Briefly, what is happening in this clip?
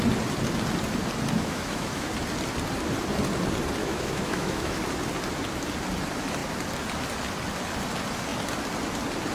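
Steady heavy rain hissing, with low rolling rumbles of distant thunder.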